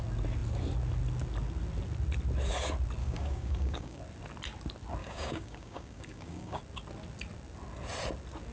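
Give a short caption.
Close-miked chewing and lip smacks of a person eating rice and curry with her fingers, with scattered sharp mouth clicks.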